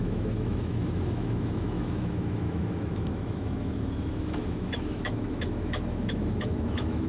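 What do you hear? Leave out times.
Renault Trucks T 460's 11-litre six-cylinder diesel heard from inside the cab, running steadily as the truck pulls away and drives.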